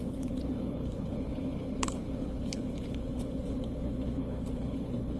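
Hcalory diesel air heater running steadily: a constant low hum from its fan and burner, with a few faint light clicks and one sharper click about one and a half seconds in.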